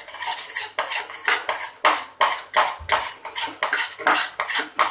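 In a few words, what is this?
spatula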